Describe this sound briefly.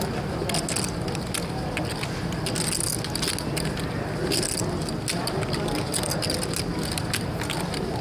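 Poker chips clicking irregularly as players handle them at the table, over a low murmur of voices in the tournament room.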